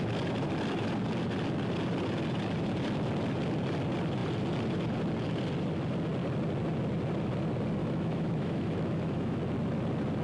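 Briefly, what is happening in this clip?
Propeller aircraft's piston engines running at a steady, unchanging drone.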